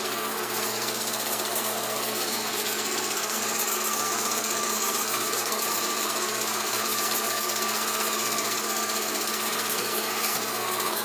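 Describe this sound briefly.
8mm film projector running steadily: a continuous mechanical sound with a steady low hum that holds even throughout.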